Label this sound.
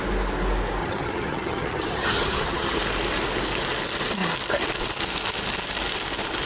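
frying food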